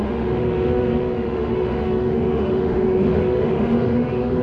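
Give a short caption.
Skid steer's diesel engine running steadily under load, heard from inside the cab, with the hydraulics driving a power rake adding a steady whine over the engine's rumble.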